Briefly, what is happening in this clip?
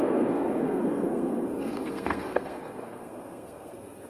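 Aerial firework shells bursting in a continuous barrage of bangs and crackling.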